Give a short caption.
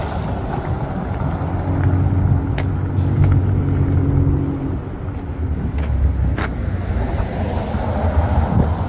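Street traffic: cars and trucks driving past, their engine noise swelling and fading.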